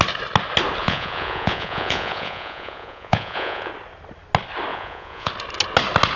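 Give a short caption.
Shotguns firing in rapid, overlapping volleys from a line of guns at driven partridge and pheasant: dozens of sharp reports, some close and very loud, others fainter from guns further down the line, with only brief lulls.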